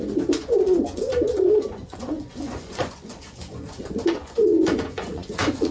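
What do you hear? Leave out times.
Racing pigeons cooing in the loft, low warbling coos in several bouts with short gaps between them. A few sharp clicks and knocks run through it.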